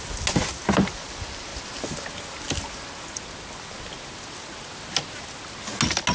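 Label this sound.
boat knocks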